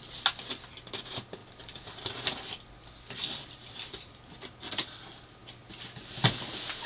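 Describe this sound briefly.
Cardboard shipping box being handled and opened by hand: the packing-tape seam is slit and the flaps are pulled open, with many scattered knocks, taps and scrapes on the cardboard and spells of scratchy rustling.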